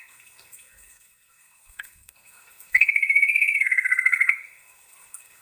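Yellow-vented bulbul singing: a short sharp note about two seconds in, then one loud, rapid trilled phrase of under two seconds that steps down a little in pitch halfway through.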